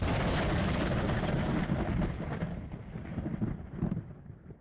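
Thunder: a low rumble, then a sudden sharp crack about a third of half a second in that turns into a long rumble, crackling as it fades away over several seconds.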